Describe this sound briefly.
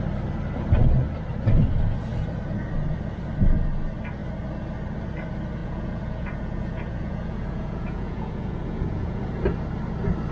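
MAN TGX truck's diesel engine running under way, with steady road noise.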